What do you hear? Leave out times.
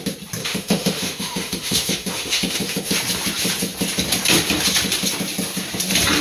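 A litter of Rhodesian Ridgeback puppies scrabbling and jostling on a hard wooden floor: a dense, rapid pattering of many paws and claws, with a few short puppy whimpers.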